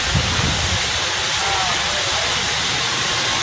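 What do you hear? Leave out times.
Heavy rain pouring down as a steady, dense hiss.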